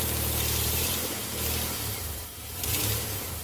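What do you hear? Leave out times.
1998 Dodge Dakota engine running with its serpentine belt and accessory pulleys turning, freshly fitted with a new water pump and being run to check that the belt runs true.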